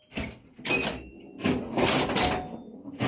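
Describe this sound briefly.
Electromechanical Super Flite pinball machine in play: several bursts of rapid mechanical clacking from its score reels and relays as the ball scores, with a few short high ringing tones among them.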